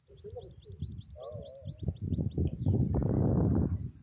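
A small songbird singing a fast, even run of short high chirps, about five a second, which stops near the three-second mark. Close rustling and handling noise rises over it and is loudest in the last second.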